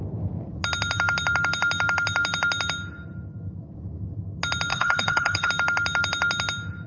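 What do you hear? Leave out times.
Telephone ringing.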